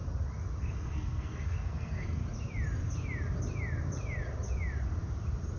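A bird singing a run of downslurred whistled notes, about two a second, from about two seconds in until near five seconds, over a steady low rumble.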